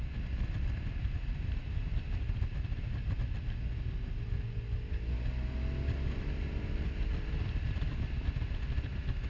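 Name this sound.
motorcycle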